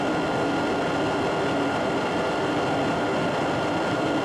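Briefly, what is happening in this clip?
An Avro Vulcan's Bristol Siddeley Olympus turbojet running at full throttle, giving the Vulcan's signature howl, which comes from air moving through the engine's intake.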